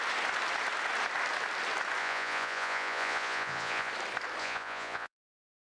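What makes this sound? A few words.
applause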